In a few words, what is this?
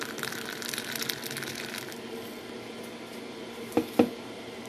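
liquid pouring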